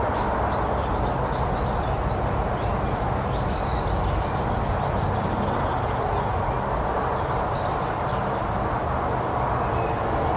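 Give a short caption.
Small birds chirping in short, high calls scattered throughout, over a steady low background rumble.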